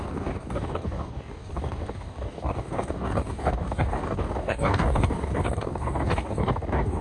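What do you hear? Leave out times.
Wind buffeting the microphone in strong, uneven gusts, with surf breaking on the beach underneath.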